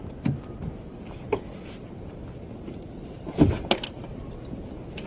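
Soft handling sounds at a car: a few scattered clicks and knocks as the rear side door is opened and a backpack is pulled from the back seat, the loudest cluster about three and a half to four seconds in.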